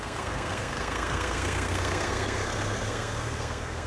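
Nissan Navara pickup truck driving past, its engine and tyres growing louder to about halfway and then fading away.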